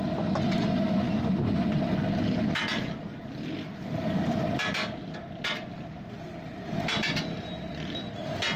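Metal spatula striking and scraping on a flat iron griddle while an egg is cooked, about six sharp clacks in the second half, some in quick pairs, over a steady hum.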